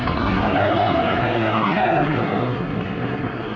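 A lorry's engine running as it drives past, with raised voices of a crowd shouting over it.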